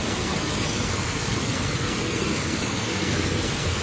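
High-pressure washer jet spraying water onto a concrete floor and under a car, a steady, unbroken hiss.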